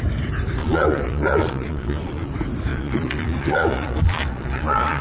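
A dog giving short, high-pitched calls, about five in all: two at the start, one in the middle and two near the end.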